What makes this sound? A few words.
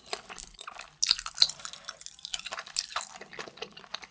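candy chewing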